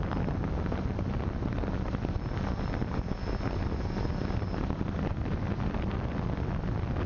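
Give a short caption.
DJI Phantom quadcopter's motors and propellers running steadily in flight, heard from the GoPro mounted on the drone, with wind rushing over the microphone: a constant low drone and rush that does not change.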